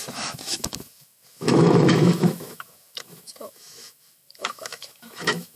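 Handling noise from objects being moved around a plastic tank: sharp clicks and knocks, with a loud rough rubbing rustle about one and a half seconds in, then scattered small taps and rubs.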